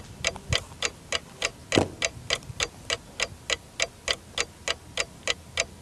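Quiz-show countdown clock ticking evenly, about three ticks a second, while the team's answer time runs.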